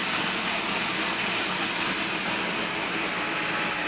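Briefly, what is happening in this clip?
Plastic-waste crusher machine running with a steady, loud mechanical noise that holds at an even level.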